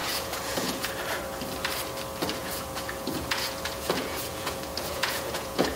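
Hands lightly tapping and setting down on a hardwood floor during plank shoulder taps: faint, short taps at a steady pace, about one every two-thirds of a second, over a faint steady hum.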